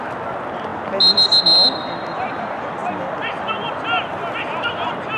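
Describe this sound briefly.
Referee's whistle.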